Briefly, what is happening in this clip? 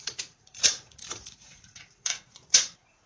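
Socket ratchet clicking in quick runs, with metal tools knocking and clinking, while the bracket bolts on the exhaust manifold are worked loose. The clicks come in clusters with short pauses between.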